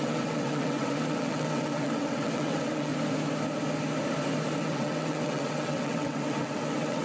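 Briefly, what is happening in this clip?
Single-engine propeller aircraft's engine and propeller running steadily in flight, heard from inside the cockpit: a continuous, unchanging loud drone.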